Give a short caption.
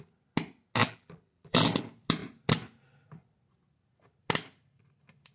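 High-voltage sparks snapping between a metal probe and a charred circuit board.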